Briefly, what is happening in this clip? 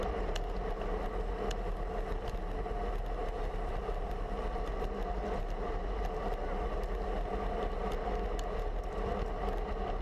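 Steady wind and road noise on a camera carried by a road bike rolling along asphalt: an even, constant rush with no changes.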